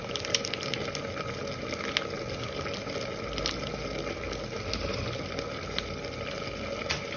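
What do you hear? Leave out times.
Mutton, onions and spices sizzling and bubbling in their juices in an open aluminium pressure cooker.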